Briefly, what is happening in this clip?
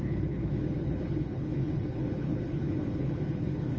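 Boeing 757-200 cabin noise during the climb after takeoff: the jet engines and rushing air making a steady, loud noise, with a faint steady hum over it.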